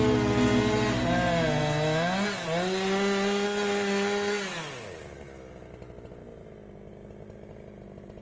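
Ogawa Pro VX8224 two-stroke chainsaw with a 28-inch bar cutting into a large tree stump, its engine pitch rising and falling as it works under load. About five seconds in the throttle is released: the pitch falls away and the saw settles into a quieter idle.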